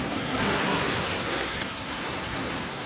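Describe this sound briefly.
Sea surf: waves breaking and washing up the beach.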